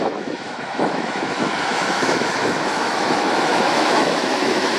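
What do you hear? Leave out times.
A MAN lorry passes close by on a wet road.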